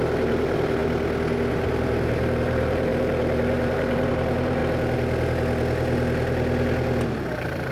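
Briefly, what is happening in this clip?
New Holland Boomer 50 compact tractor's diesel engine running steadily as the tractor creeps forward in low range and four-wheel drive.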